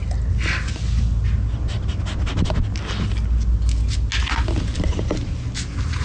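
A dog panting and sniffing close to the microphone, with scattered clicks and knocks from the camera being handled.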